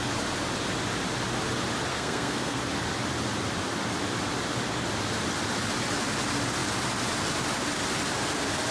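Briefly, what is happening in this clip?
Steady rush and splash of fountain water jets falling into an underground lake.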